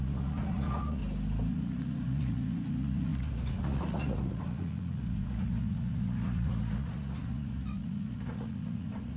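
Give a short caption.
Third-generation Toyota Tacoma's engine running low and steady as the truck crawls over rocks, its note shifting slightly with the throttle, with a few brief knocks.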